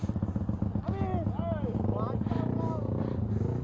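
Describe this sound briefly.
Yamaha Y15ZR's single-cylinder four-stroke engine idling steadily at a standstill, with another motorcycle idling alongside.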